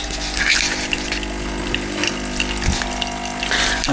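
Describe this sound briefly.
Tassimo Vivy pod machine brewing: its pump hums steadily as water runs through the pod into the cup.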